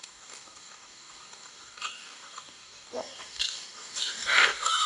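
A person chewing food close to the microphone while eating by hand: quiet at first, then a run of short crunches and wet mouth noises, loudest near the end.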